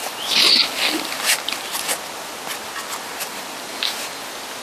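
Mostly near silence, with a short scratchy rustle a little over half a second in, then a few faint clicks: nylon webbing being handled and pulled against a foam sleeping-pad splint.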